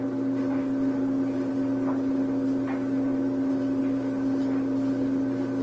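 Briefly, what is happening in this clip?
Washing machine running its spin cycle.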